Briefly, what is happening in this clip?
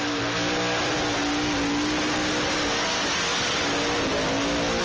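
Supercharged V8 burnout car held at high revs in a burnout, its pitch wavering as the throttle is worked, over the hiss of spinning tyres.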